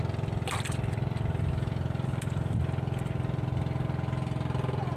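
A small engine idling steadily, with a couple of sharp clicks in the first three seconds.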